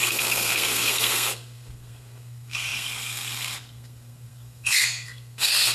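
Aerosol can of non-chlorinated brake parts cleaner spraying through its extension straw onto a rifle bolt carrier. A long hiss stops about one and a half seconds in, a shorter, softer spray follows around three seconds, then two short, louder bursts near the end.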